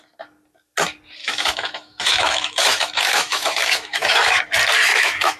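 A small cardboard retail box being opened by hand: a sharp click about a second in, then a dense run of rustling, scraping and clicking as the box flap and packaging are worked open.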